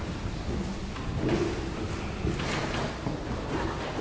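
Solo double bass and chamber orchestra playing a concerto, the low bowed bass notes heavy and rumbling in the recording.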